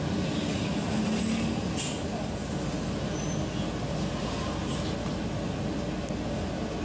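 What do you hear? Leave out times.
City bus heard from inside the cabin while moving: steady engine and road noise.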